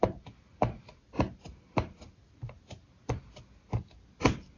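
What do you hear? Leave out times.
A Tuxedo Black Memento ink pad's plastic case is tapped again and again onto a clear photopolymer stamp to re-ink it.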